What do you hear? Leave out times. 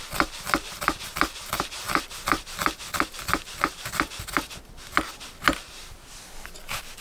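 Kitchen knife chopping garlic and onion on a wooden cutting board: sharp strokes of the blade against the board, in quick, even runs with short pauses between them.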